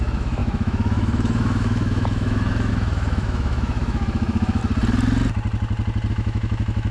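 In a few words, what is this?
ATV engine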